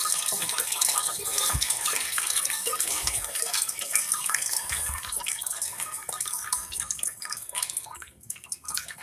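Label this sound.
urination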